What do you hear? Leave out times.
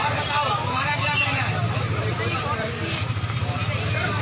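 People talking close to the microphone, over a steady low rumble.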